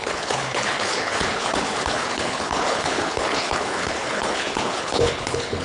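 A congregation applauding, swelling at once and dying away near the end. From about one and a half seconds in, one pair of hands close by claps loudly and evenly, about three claps a second.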